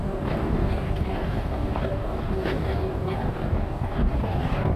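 Super73 S2 e-bike riding along: steady wind rumble on the chest-mounted camera's microphone, with tyre noise and a faint steady hum. There are a few light rattles and one short thud about four seconds in.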